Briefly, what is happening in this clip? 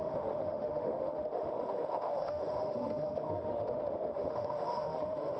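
Underwater recording: a steady droning hum with a slightly wavering pitch over a dense rushing water noise.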